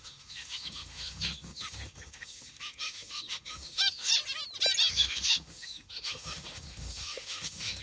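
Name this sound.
chick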